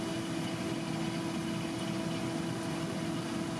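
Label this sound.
sawmill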